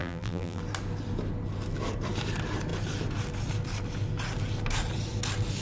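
Scissors cutting along a drafted line through a large sheet of graph-paper pattern paper: a steady quiet cutting sound with a few faint clicks.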